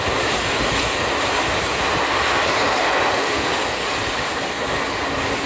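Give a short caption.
Passenger train running at speed, heard from an open door or window of a coach: a steady rumble and rattle of wheels on the track, swelling louder a few times.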